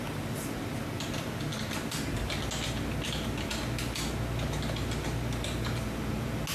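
Typing on a computer keyboard: irregular key clicks, with one sharper, louder click near the end.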